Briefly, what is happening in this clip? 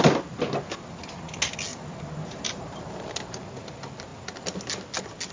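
Rubber coolant hose being worked onto its outlet with a few knocks and rubbing.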